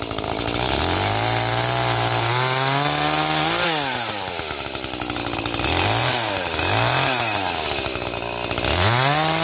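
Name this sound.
chainsaw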